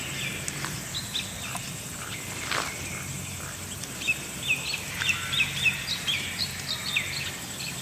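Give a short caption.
A horse working on a sand arena, its hoofbeats faint soft thuds, over a quiet background of birds chirping.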